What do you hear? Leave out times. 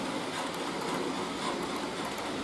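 Model railway trains running on the layout's track.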